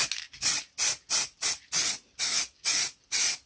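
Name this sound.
paint spray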